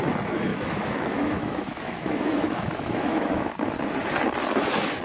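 Wind rushing over the camera's microphone as a skier moves down the piste, a steady loud rumble and hiss with one light knock a little past the middle.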